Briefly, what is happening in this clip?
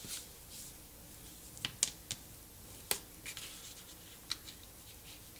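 Scored kraft cardstock hinge being folded back and forth and rubbed along its folds with a bone folder: faint, scattered paper scratches and light clicks.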